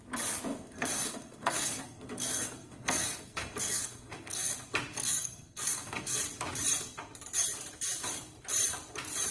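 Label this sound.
ratchet wrench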